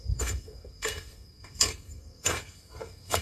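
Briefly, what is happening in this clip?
Irregular sharp clicks and snaps from hands working among garden plants.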